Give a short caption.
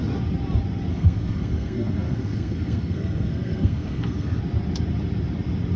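Steady low vehicle rumble heard from inside a car's cabin.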